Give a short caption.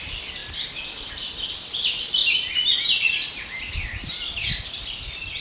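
Birds singing: many short, high chirps and trills overlapping without a break, with a few soft low thumps.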